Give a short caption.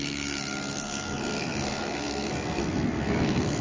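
Radio-controlled model Spitfire's engine and propeller running during takeoff and climb-out.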